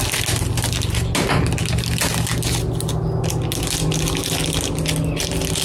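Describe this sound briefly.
Plastic packaging crinkling and crackling as it is handled and opened by hand.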